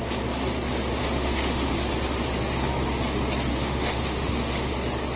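Bubble wrap crinkling and crackling with scattered small clicks as a child's fingers work at the plastic sheet, over a steady background hum.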